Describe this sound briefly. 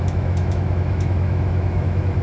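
Inside a 2010 New Flyer DE60LF articulated hybrid bus under way: its Cummins ISL diesel engine and Allison hybrid drive make a steady low drone, with scattered light rattling clicks.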